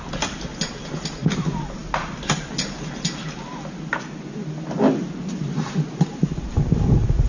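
Scattered, irregular light clicks and taps from gloved hands and tools working on a small pressure-washer engine that is switched off. A low rumble comes in near the end.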